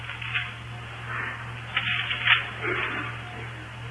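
Background noise of an old sermon recording in a pause between words: a steady low hum with faint hiss and a few soft, indistinct sounds.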